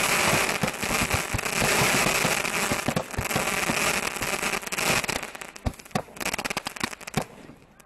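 Ground-mounted fountain firework spewing a tall column of white sparks with a loud, steady hissing rush and crackle for about five seconds. It then dies down into scattered sharp crackling pops.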